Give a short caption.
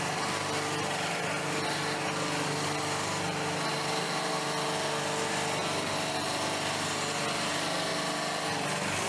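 Electric-motor-driven coconut husk peeling machine running, its rollers stripping the husk off a coconut: a steady mechanical hum and rattle with a few sharp knocks.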